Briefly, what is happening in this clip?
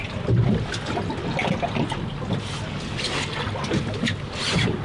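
Wind buffeting the microphone and choppy waves slapping against a small open fishing boat's hull, in uneven gusts and splashes.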